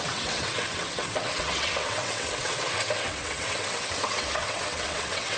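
Chicken pieces and onion rings frying in hot oil in a pot, sizzling and crackling steadily while a wooden spoon stirs them.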